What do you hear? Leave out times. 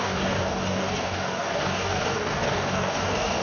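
AH-64D Apache Longbow attack helicopter in flight, its rotors and twin turboshaft engines running steadily and loudly, with a low steady hum and a faint high whine over the rush of the rotors.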